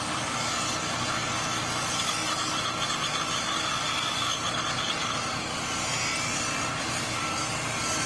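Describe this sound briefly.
Rail grinder working the head of a steel rail, most likely dressing a flash-butt weld: a steady, loud grinding whine and hiss from the abrasive wheel on steel.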